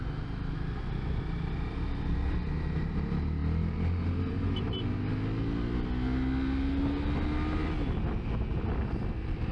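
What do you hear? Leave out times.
Honda CBR250R's single-cylinder engine running under way, its pitch rising a few times as the rider accelerates, over a steady rush of wind on the microphone.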